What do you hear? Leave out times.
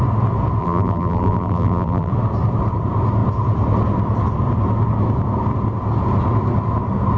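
Tram running, heard from inside the passenger saloon.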